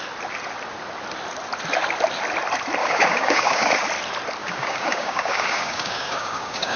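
Coho salmon splashing in shallow river water as it is played in and beached on a gravel bar, over the steady flow of the river. The splashing picks up about one and a half seconds in, is loudest around the middle and then eases.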